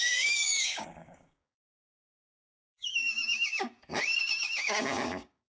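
Horse whinnying twice: a short neigh at the start that trails off lower, then after a silent gap a longer whinny of about two and a half seconds with a wavering pitch that dips briefly about a second in.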